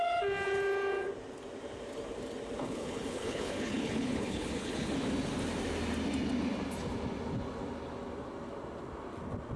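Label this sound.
train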